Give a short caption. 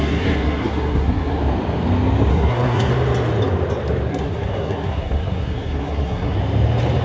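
Pickup truck engines revving hard and straining against a tow strap, the revs rising and falling again and again, with tires spinning and scrabbling on dry dirt.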